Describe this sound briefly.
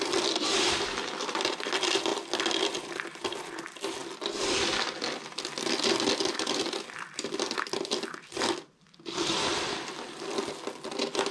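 A rose of dry, brittle soap curls being crushed by hand, giving a quick run of sharp cracks and snaps.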